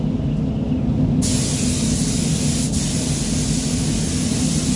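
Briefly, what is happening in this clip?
Compressed-air paint spray gun hissing steadily while a coat of paint is laid on car body panels.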